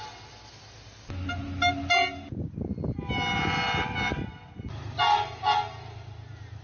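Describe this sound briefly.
2800 class diesel locomotive horns sounding a chord of several notes in a string of blasts, some long and some short.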